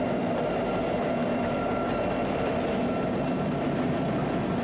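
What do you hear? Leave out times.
Freight train of covered hoppers and tank cars rolling past close by: a steady heavy rumble with wheels clacking over the rail joints.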